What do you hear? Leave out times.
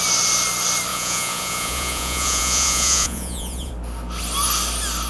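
Dental handpiece spinning a flame-shaped 7901 carbide finishing burr against composite veneers at the gum margins and embrasures.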